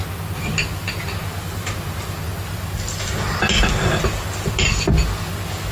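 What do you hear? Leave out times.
Metal cutlery clinking and scraping against a ceramic bowl and plate while scooping and spreading potato salad.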